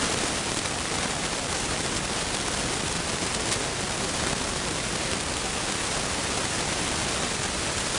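Loud, steady hiss of static noise drowning out the recording, with no voice audible through it; it starts abruptly and cuts off suddenly, like an audio glitch or a dropout filled with noise.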